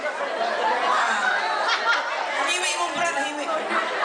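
Several voices talking and chattering at once, with no other sound standing out.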